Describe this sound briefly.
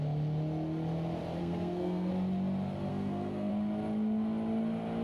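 Audi A4 1.8 turbo four-cylinder engine under full load on a chassis dyno.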